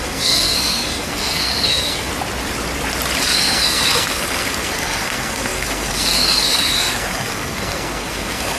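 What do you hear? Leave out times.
Shallow stream water rippling over a gravel bed.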